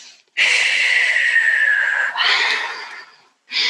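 A woman breathing deeply and audibly: a long breath with a faint whistle that slides slightly down in pitch, then a second, shorter breath that fades away.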